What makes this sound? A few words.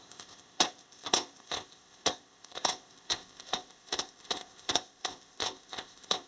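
Lego gears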